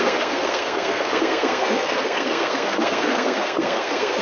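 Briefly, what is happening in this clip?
Shallow stream running over a stony bed: a steady rush of water with many small gurgles and splashes.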